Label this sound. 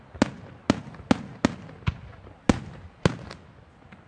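fireworks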